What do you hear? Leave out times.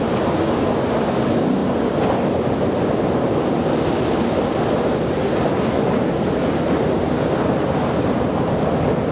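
Steady, even rumbling roar of log-yard machinery, a drum debarker and log crane at work.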